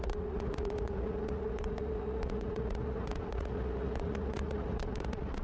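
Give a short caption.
Honda CB400 Super Four's inline-four engine running at highway cruising speed, its note slowly climbing in pitch, under heavy wind rush buffeting the handlebar-mounted microphone.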